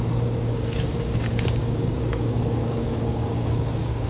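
Steady chorus of insects, crickets among them, high-pitched and continuous, over a low steady hum, with a few faint clicks.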